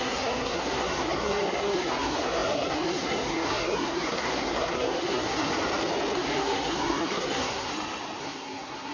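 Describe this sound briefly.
Amtrak Auto Train's bi-level autorack cars rolling past close by, a steady loud rolling noise of steel wheels on rail.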